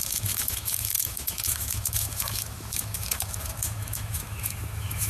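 A cat's claws scratching tree bark: a quick run of rasping scratches that thins out to a few separate ones after about half the time.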